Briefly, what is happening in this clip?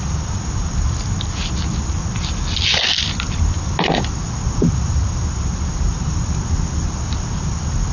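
Steady high insect chirring in the background, with occasional sharp clicks and short crackles as the pilea's root ball is worked out of its plastic nursery pot and broken apart by hand.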